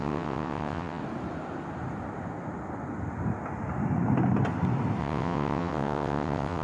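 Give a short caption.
Steady street traffic noise, with vehicles running and passing.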